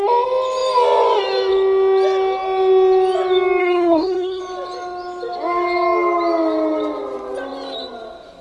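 A pack of wolves howling in chorus: several long howls overlap at different pitches, many of them sliding downward, and the chorus fades away near the end.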